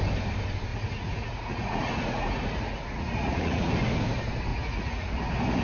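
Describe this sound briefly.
Long express passenger train's coaches rushing past close by at speed, the wheels clattering on the track in uneven surges.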